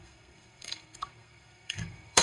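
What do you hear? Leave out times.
Raw eggs knocked against a glass mixing bowl and cracked open: a few sharp knocks.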